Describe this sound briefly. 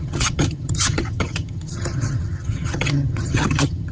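Baseball cards being slid off a handheld stack one after another: irregular soft flicks and scrapes of card against card.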